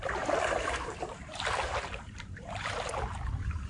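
Water splashing and sloshing in irregular bursts, over a steady low rumble.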